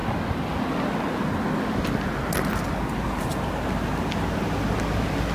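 Steady outdoor background rumble of wind and street noise, with a few faint clicks around the middle.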